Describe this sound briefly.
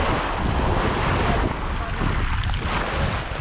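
Wind buffeting the microphone, a heavy uneven rumble, over the steady wash of shallow sea water and small waves.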